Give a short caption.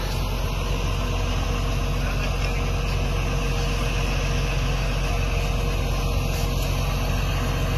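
A vehicle's engine running steadily.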